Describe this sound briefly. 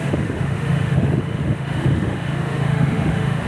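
Steady low engine hum with road and wind noise from a vehicle moving along a town street, among passing motorcycles and cars.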